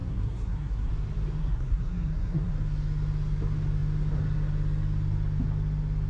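Steady low drone of the catamaran's engine running under way, heard from inside the hull, with a few faint knocks.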